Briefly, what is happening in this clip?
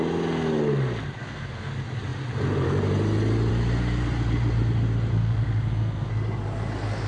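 Classic cars driving past one after another, engines accelerating, the engine note rising and falling and the sound swelling and fading as each car goes by.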